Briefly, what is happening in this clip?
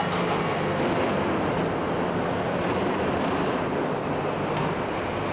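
Hydraulic sectional screw flight forming machine running steadily with a low hum while its moulds press a steel plate blank into a screw flight.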